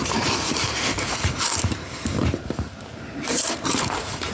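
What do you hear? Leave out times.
Irregular scraping and crackling handling noise as a cardboard product box is held and turned close to the microphone.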